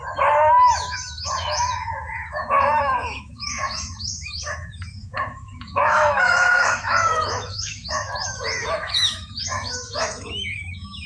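Chickens calling, with a rooster crowing loudest about six seconds in, over quick high chirps of small birds repeating in short runs.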